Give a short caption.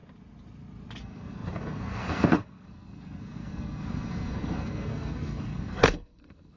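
Handling noise from rummaging through clear plastic storage drawers.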